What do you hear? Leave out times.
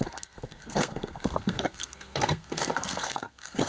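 Plastic packaging rustling and crinkling as items are handled.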